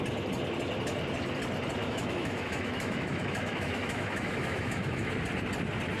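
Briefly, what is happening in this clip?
Motorboat engine running steadily, a constant drone that does not change.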